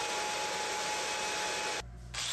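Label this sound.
angle grinder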